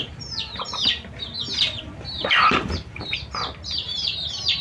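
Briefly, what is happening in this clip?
Young chickens peeping without pause.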